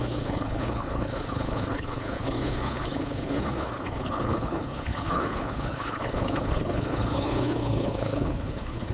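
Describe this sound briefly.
Off-road dirt bike engine running steadily as the bike rides over slickrock rock ledges, heard close up from a camera mounted on the handlebars.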